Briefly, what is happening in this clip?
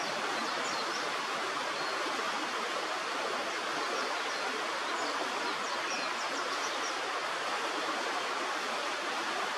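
Steady rushing of a river's flowing water, an even noise with no breaks. A few faint, short high sounds are scattered over it.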